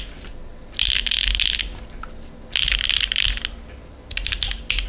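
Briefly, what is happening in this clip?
Typing on a NEO65 gasket-mount keyboard with stock HMX Cheese linear switches, an aluminium plate, no foam and Olivia keycaps.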